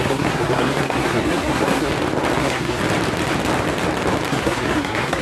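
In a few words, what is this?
firecrackers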